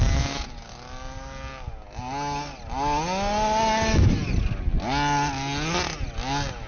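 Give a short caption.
23cc two-stroke gas engine of a Smartech Bigfoot RC monster truck, fitted with a DDM tuned pipe, revving up and down again and again as the truck is driven.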